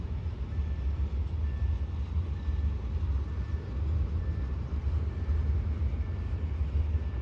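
Freight train of open-top gondola wagons rolling past close by: a steady, deep rumble of wheels on rail.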